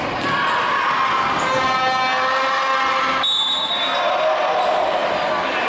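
Basketball game in a large gym: crowd noise and voices with the ball bouncing on the hardwood court. From about one and a half seconds in comes a held pitched tone that cuts off sharply, followed at once by a short, high referee's whistle blast that stops play.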